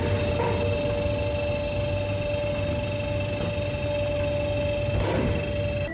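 Conveyor belt machinery running: a steady low hum with a steady whine over it, and a few knocks. It cuts off suddenly near the end.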